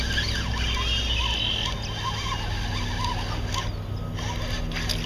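Fishing reel being cranked as a hooked bass is reeled in: a steady low whir, with a few light clicks near the end.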